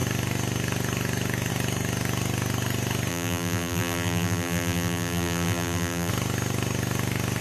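New West 707 two-stroke chainsaw idling steadily, its engine note even and unchanging.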